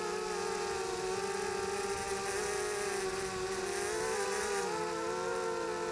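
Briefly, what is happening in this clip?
ZMR-250 FPV quadcopter's brushless motors and propellers, heard from the camera mounted on it. The motors spin up with a rising whine as it lifts off.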